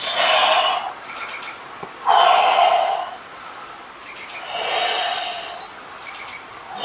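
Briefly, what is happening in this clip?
A climber's forceful, hard breathing while bouldering.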